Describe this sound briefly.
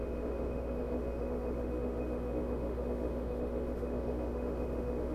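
Steady hum inside a JR 105 series electric train, several even tones over a low drone with no rail-joint clatter and no change in pitch.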